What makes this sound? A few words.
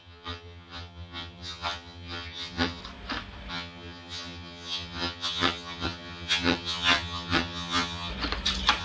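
ice chewing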